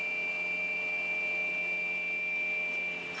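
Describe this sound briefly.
PAUL K3U800 multi-rip saw running without a workpiece, its electric-driven arbor of circular saw blades spinning at steady speed with a constant high whine.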